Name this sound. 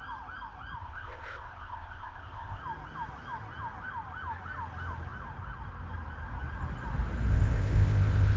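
police siren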